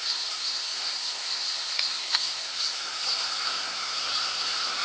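Repeated short high bird chirps over a faint outdoor hush, while the noise of an approaching diesel-hauled passenger train slowly grows. A steady high tone joins about halfway through.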